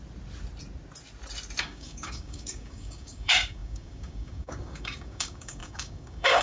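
Pet parrots (quaker parrots and a sun conure) eating pellets: scattered light clicks and taps of beaks, with a few short harsh squawks, one about three seconds in and two close together near the end.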